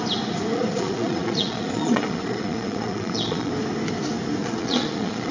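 A bird calling in the background: four short high chirps, each falling in pitch, spaced one to two seconds apart, over a steady outdoor background. A brief click sounds about one and a half seconds in.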